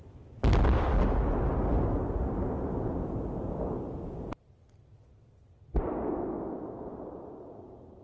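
Two firework shell bursts: a loud boom less than half a second in with a long decaying tail that stops abruptly, then a second boom about five and a half seconds in that fades away slowly.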